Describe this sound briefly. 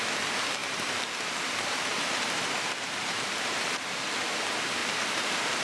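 Steady rain falling, an even hiss with no distinct drops or knocks.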